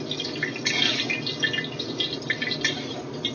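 Eggplant frying in hot oil in a wok: a steady sizzle full of small crackles and pops. A metal utensil knocks against the wok about half a second in and again about two and a half seconds in.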